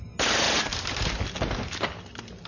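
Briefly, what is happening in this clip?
Gunfire in a film soundtrack.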